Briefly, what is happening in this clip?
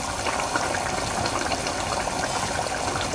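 Large aluminium stockpot of pork ribs and backbones boiling hard, the foamy broth bubbling and churning.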